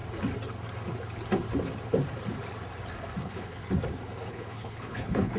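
Fishing boat under way: a steady low engine hum, with irregular low thumps of water slapping the hull and wind on the microphone.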